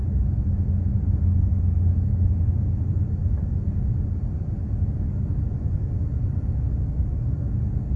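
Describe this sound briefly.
Steady low rumble and hum of a container ship's engines and machinery heard on board, swelling and easing slightly.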